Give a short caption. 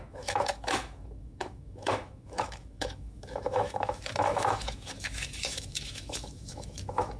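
Hands handling a small plastic toy bin and its contents.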